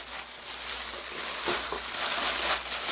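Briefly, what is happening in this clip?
Thin plastic food bag crinkling and rustling as it is pulled open and peeled off a block of thawed cooked rice, in irregular bursts with no steady rhythm.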